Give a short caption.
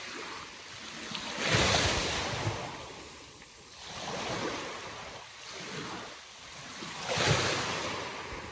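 Sea waves washing onto a shore.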